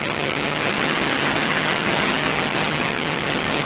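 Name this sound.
ocean surf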